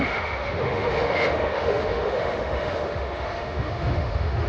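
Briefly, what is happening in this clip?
Fokker 100 airliner's twin rear-mounted Rolls-Royce Tay turbofans.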